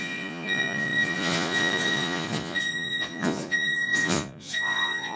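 Munich U-Bahn train's door warning signal: a high beep of about half a second, repeating roughly once a second. Sharp thumps come between the beeps, the loudest a little past the middle.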